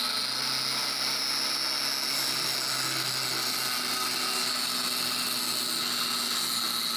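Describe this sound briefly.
Angle grinder with an abrasive cutting disc running hard against the steel shell of a refrigerator compressor, cutting it open.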